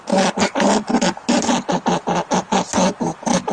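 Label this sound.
hyena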